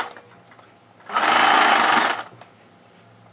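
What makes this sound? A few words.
sewing machine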